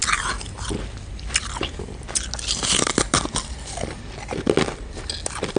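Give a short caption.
Crushed refrozen ice being bitten and chewed right at the microphone, a continuous run of sharp, crackly crunches.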